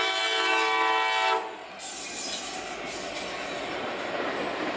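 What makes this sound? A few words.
locomotive horn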